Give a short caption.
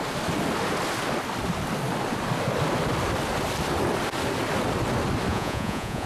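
Loud wind buffeting the microphone over the rush and splash of water along a J80 sailboat's hull as it sails fast through choppy water.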